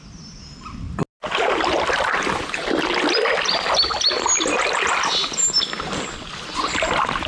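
Water splashing and lapping close to the microphone, a dense crackle of small splashes, with a few short high bird chirps over it. It begins about a second in, after a low rumble and a brief moment of total silence.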